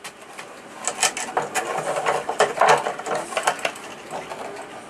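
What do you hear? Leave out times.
Light knocks, clicks and scraping as a pine frame is shifted on a drill press table and the quill is brought down to the marks.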